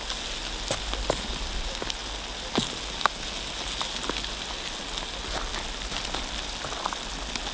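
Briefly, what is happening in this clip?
Paella pan of seafood rice simmering and sizzling over an open wood fire, with the fire crackling: a steady hiss broken by scattered sharp pops.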